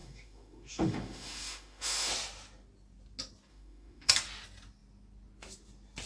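Hands fitting metal test pieces on an oil friction test bench. A dull knock comes about half a second in and a short hiss just after, then a few sharp metal clicks; the loudest click comes about three and a half seconds in.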